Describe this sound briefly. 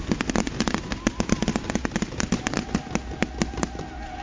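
Fireworks display.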